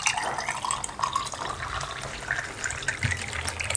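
Chilled water pouring steadily from a steel jug into a glass over ice cubes, filling it.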